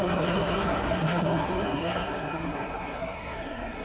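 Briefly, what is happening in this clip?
Brussels Metro M7 train pulling away from the platform: its traction motors whine, rising in pitch as it accelerates, over a heavy rumble of wheels on rail.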